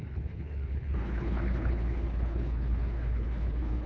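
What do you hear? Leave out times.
Steady low outdoor rumble.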